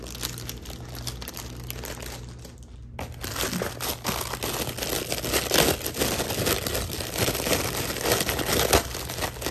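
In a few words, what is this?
packaging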